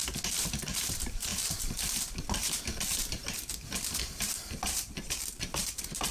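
Hydraulic bottle jack being pumped by its handle bar, a steady run of metal clicks and rattles as the ram rises to take the weight of a motorcycle swing arm.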